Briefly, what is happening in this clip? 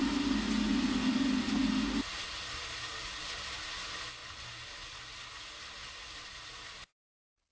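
Steady machine-like hum with a low drone over a hiss.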